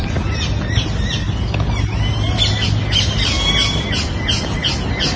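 Several birds chirping and singing in quick, short calls one after another, over a low steady background rumble.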